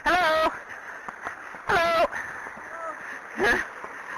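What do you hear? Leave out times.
A horse wading through a shallow stream ford, hooves splashing in the water, with the rush of the stream building as it crosses and fading as it climbs out. Several short, loud, wavering cries cut in over it.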